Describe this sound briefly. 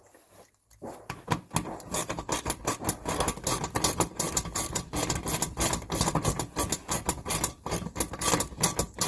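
Socket ratchet clicking rapidly as it turns the screws holding a plastic underbody splash panel.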